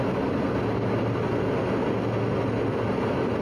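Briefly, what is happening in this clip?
Steady airliner cabin noise in flight: the even rush of airflow and jet engines heard from inside the cabin, with a low hum underneath.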